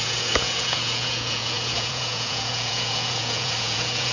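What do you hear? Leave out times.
Dayton horizontal band saw running and cutting through aluminum T-slot extrusion: a steady motor hum under a continuous high hiss of the blade in the metal.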